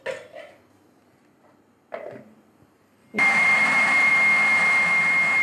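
Super Star electric blender switched on about three seconds in, running at a steady speed with a high whine as it blends milk and bread crumbs into a smooth mixture. A couple of brief faint knocks come before it.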